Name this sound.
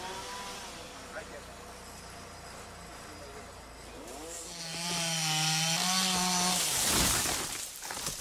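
chainsaw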